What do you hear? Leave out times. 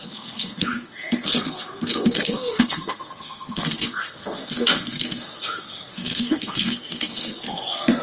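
Sharp, irregular metallic clicks and clinks of a hand tool and steel parts as the clutch pressure plate and its bolts are fitted on a motorcycle engine's clutch, with faint animal calls in the background.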